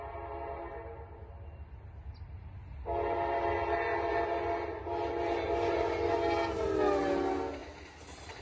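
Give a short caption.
A locomotive's multi-chime air horn plays a long series of blasts.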